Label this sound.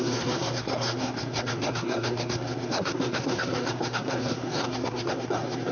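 paper towel rubbing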